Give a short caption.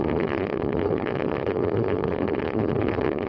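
Road bicycle at about 21 mph: wind rushing over the bike-mounted camera's microphone with tyre noise from the road, a steady hum and scattered small clicks and rattles.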